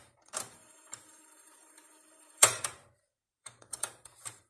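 Piano-key transport buttons on a Sankei Super Sound 90 boombox's cassette deck clunking as they are pressed and released: a run of sharp mechanical clicks, the loudest pair about two and a half seconds in and a quick cluster near the end.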